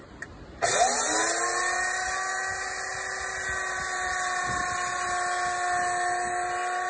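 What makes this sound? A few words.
router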